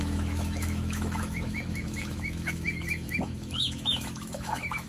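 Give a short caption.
A pen of ducklings, ducks and chickens: scattered high chirping calls, including two quick runs of chirps, with small splashes and pecking clicks as ducklings dabble in a shallow water tray.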